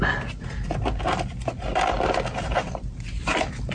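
Hands handling sleeved trading cards and plastic top loaders in a cardboard storage box: soft rustling and light plastic clicks, with a sharper click about three and a half seconds in.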